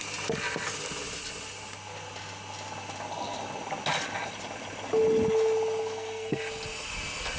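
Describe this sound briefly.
Tea glasses, a French press and bowls handled on a table, with scattered clinks and knocks.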